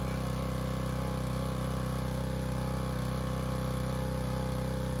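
Pressure washer's 7-horsepower gas engine running steadily, driving the pump while water and air spurt from a loosened fitting on the pump manifold: the pump is being bled of air to prime it from a gravity-fed tank.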